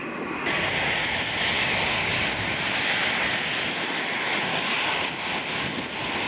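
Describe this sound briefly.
Embraer Legacy 600 business jet taxiing.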